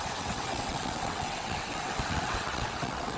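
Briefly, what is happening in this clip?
Small sea waves breaking and washing up over a sandy, shell-strewn beach in a steady surf wash, with wind buffeting the microphone.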